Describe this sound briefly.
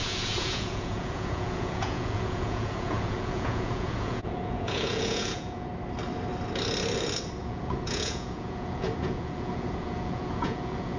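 Tire-shop air tools.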